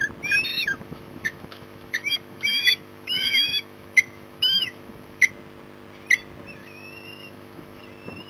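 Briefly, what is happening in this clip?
Eastern osprey calling.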